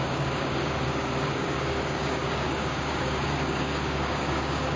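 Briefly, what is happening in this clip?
Zoomlion crawler combine harvester running steadily while cutting rice: a constant engine hum with the clatter and whir of the header and threshing machinery.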